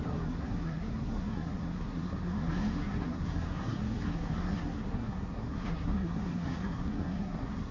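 Cab interior of a Mercedes-Benz mixer truck on the move: steady diesel engine drone and road noise, with a low hum that fades out about a second before the end.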